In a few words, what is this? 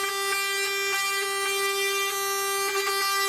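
truck horn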